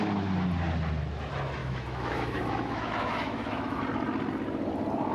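A Grumman F8F Bearcat's big 18-cylinder radial engine at full power as the fighter passes low overhead. The engine note drops sharply in pitch as it goes by, then settles to a steady drone as the aircraft climbs away.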